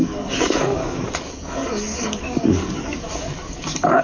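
Close-up mouth sounds of a man eating with his fingers: chewing and lip-smacking, with a few short hissy smacks or breaths and a click. Faint murmured voice runs underneath.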